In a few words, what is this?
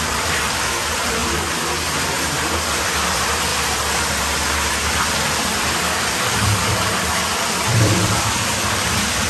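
river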